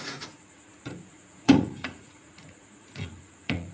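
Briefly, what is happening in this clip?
Refrigerator door and plastic compartments handled as things are put inside: a string of knocks and plastic clatters with a brief rustle.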